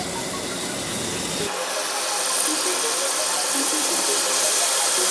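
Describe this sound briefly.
Diamond-shaped pieces of egg-and-flour dough sizzling as they deep-fry in a pot of hot vegetable oil.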